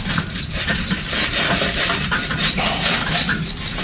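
Lit charcoal briquettes tumbling out of a Weber Rapidfire chimney starter into a steel charcoal basket: an irregular clatter of coals knocking and scraping against the metal.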